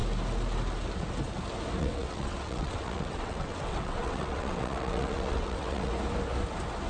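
Heavy rain pounding on the roof and body of a Suzuki Jimny JB64, heard loud from inside the cabin while driving, over a deep steady rumble of storm wind and road noise.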